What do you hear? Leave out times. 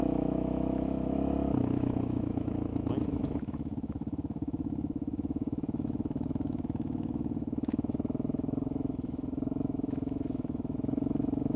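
Honda XR400's single-cylinder four-stroke engine heard from on board, riding a rough dirt track.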